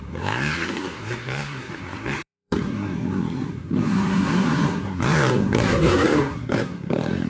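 Racing ATV engines revving hard, the pitch rising and falling repeatedly as the throttle is worked. The sound cuts out for a moment about two and a half seconds in, then the revving carries on.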